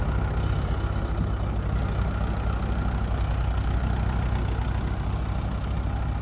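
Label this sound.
tractor engine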